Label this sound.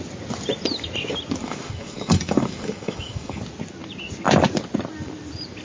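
chopping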